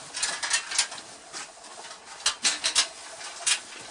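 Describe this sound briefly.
Very young poodle puppies play-fighting: soft puppy grunts and cooing squeaks mixed with short scratchy clicks, coming in scattered clusters.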